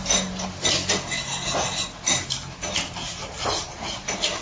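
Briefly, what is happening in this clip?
Irregular clinks and clicks of a plate and utensils being handled while eating, close to the microphone.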